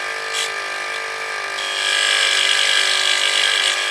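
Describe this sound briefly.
Electric scroll saw running and cutting through a blank plastic CD, its fine reciprocating blade chattering steadily. The level rises and falls several times as the disc is fed into the blade.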